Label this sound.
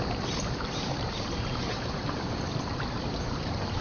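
room tone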